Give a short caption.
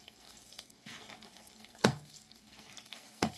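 Gloved hands kneading and squeezing raw ground-beef meatloaf mixture in a bowl.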